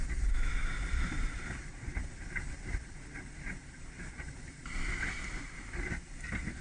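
Beko WTIK84121 front-loading washing machine on its cottons 60 main wash: the drum tumbles the load through soapy water, sloshing and splashing, with a steady motor whine while it turns. The whine drops out about two seconds in as the drum pauses and comes back about five seconds in.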